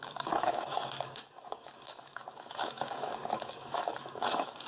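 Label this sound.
packaging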